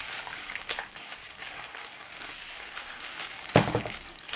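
Black plastic bag crinkling as it is pulled off a tape-wrapped cardboard parcel, with a loud thump near the end.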